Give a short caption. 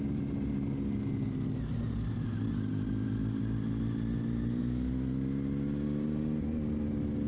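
Triumph Street Triple's inline three-cylinder engine running through a Leo Vince GP aftermarket exhaust under way at a steady cruise.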